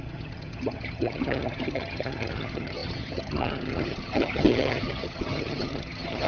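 A hooked fish thrashing and splashing at the water's surface while being played on a rod and line: faint, scattered splashes, the loudest about two-thirds of the way through.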